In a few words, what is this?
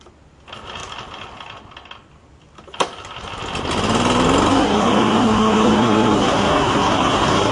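lawn mower engine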